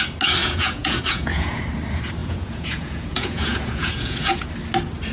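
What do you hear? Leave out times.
Metal putty knife scraping and smearing thick paint across a painted wooden drawer front, in a run of short strokes with brief pauses between them.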